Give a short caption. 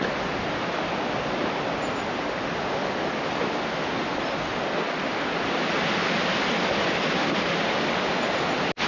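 Steady outdoor rushing noise with a few faint ticks.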